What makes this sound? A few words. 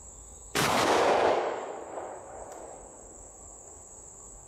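shotgun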